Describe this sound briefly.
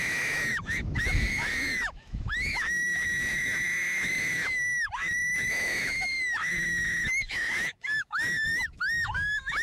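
Two girls screaming over and over on a Slingshot reverse-bungee thrill ride.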